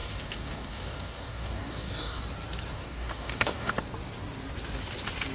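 Outdoor forest ambience: a steady low rumble with scattered sharp clicks and rustles, and a faint high bird call about a second in.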